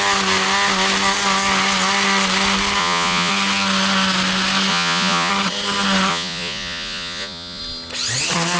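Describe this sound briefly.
Cordless Makita power head trimming along a grass edge, its electric motor running at a steady high whine.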